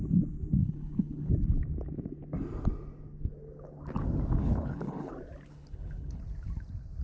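Muffled underwater sound picked up by an action camera in its housing. There are irregular low knocks and thuds over a faint steady hum, and a spell of rushing noise from about four to five and a half seconds in.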